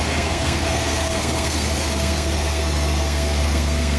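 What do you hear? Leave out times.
Large log band sawmill running with a loud, steady low hum.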